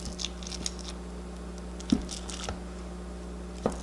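Wooden spatula pressing and squishing raw ground beef in a stainless steel bowl, with short scratchy squelches and two sharp knocks from the spatula and bowl, one about halfway through and one near the end.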